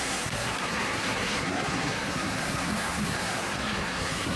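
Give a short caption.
JCB 3DX backhoe loader's diesel engine running under working load as the backhoe arm digs and lifts soil.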